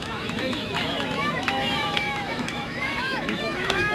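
Background crowd at a ballfield: many overlapping voices of spectators and players chattering and calling out at a distance, with a few faint clicks.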